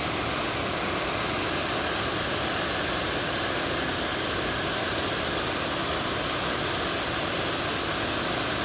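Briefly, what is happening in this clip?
Small creek waterfall, water pouring steadily over the drop in an even, unbroken rush of noise.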